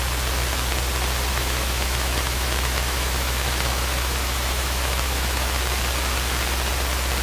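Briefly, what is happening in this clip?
Steady hiss over a low, even hum in the cabin of a Luscombe 8A in cruise flight, heard through the headset intercom feed, with the engine and propeller drone reduced to that low hum.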